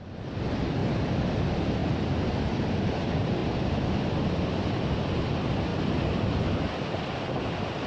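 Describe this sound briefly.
Steady rush of river water running over rocks.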